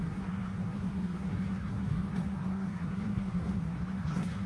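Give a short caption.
Steady low hum of a small motor running, with a soft even hiss above it.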